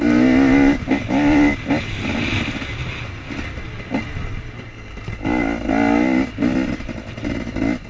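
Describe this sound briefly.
2016 KTM 250 EXC two-stroke single-cylinder engine revving in repeated bursts as the throttle is opened and closed while riding, the pitch rising through each burst and dropping back between them. Sharp knocks from the bike over rough ground now and then.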